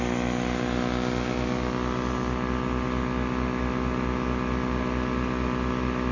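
Caravaggi BIO 190T chipper-shredder running at speed off a tractor's PTO, together with the tractor engine: a loud, steady drone with a low throb pulsing several times a second. A higher rushing noise thins out about one and a half seconds in.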